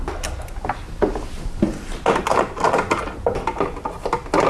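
Scattered clicks and knocks of hands working loose battery cable connections, then a screwdriver on the plastic cover of a busbar box, with a short scraping rustle near the end as the cover comes off.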